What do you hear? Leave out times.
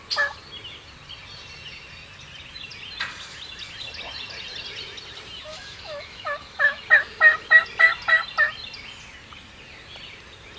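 Wild turkeys calling in two series of short, quick notes.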